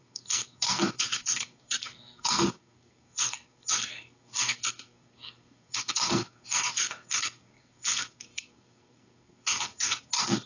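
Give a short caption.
Typing on a computer keyboard: irregular runs of keystroke clicks separated by short pauses.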